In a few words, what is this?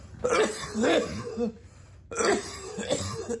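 cough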